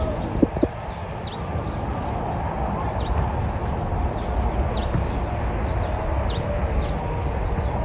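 Birds chirping over and over, short downward-sliding chirps about twice a second, over a steady low outdoor rumble.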